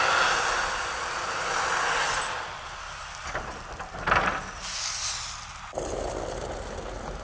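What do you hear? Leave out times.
Wheel loader on tire chains working snow: steady heavy-machine noise that swells and eases.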